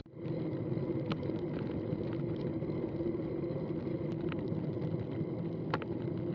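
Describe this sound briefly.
Riding noise of a bicycle at cycling speed: a steady rumble of tyres on paved path with scattered sharp clicks and rattles over bumps.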